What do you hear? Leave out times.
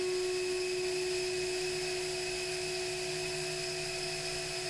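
CNC router spindle whining at a steady pitch as a face mill takes a light 0.1 mm facing pass along an aluminum rail channel.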